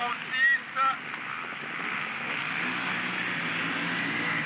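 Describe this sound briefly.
A field of racing quad engines running together on a start grid, a dense continuous engine noise.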